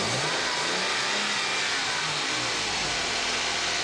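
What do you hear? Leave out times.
Twin-turbocharged engine of a Ford Sierra Estate running in a garage.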